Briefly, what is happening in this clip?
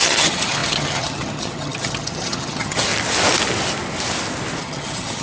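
Scuffing and rustling close to the microphone.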